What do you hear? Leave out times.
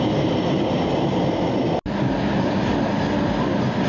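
Metro train at a platform.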